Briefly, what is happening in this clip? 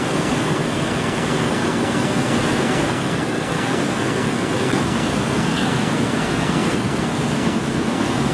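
A GE CC206 diesel-electric locomotive's engine running with a steady low hum as it moves slowly along a station platform, over a constant rushing noise.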